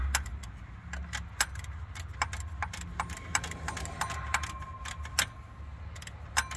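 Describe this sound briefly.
Irregular sharp metal clicks and clinks from hand tools and bolts being worked behind the alternator while a new serpentine belt tensioner assembly is fitted, over a low steady hum.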